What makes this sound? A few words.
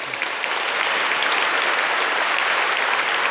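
audience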